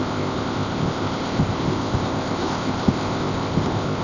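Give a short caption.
Sea surf washing and breaking in a steady rushing noise, with wind buffeting the microphone in a few brief low thumps.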